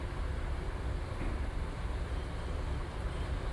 The rest of the ship-breaking yards, Sony PCM D50 + Soundman OKM II
24 June, ~15:00